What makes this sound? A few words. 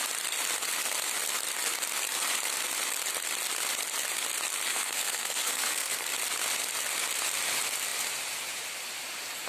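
rain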